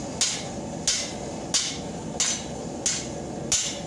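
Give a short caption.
A gas forge burner runs steadily.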